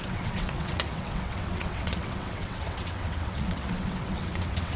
Soundscapes > Urban
Ambience (MONO) recording. At the beginning you can hear light rain. At the recording the rain ceased. You can hear, bird songs, car, train and plains in the far distance at some time.
background, atmo, background-sound, rain, bird, ambience, bavaria, atmospheric, ambiance